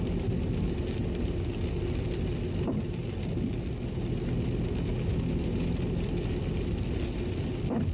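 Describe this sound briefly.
Inside a moving car in the rain: a steady low rumble of engine and tyres on the wet road, with rain on the windscreen.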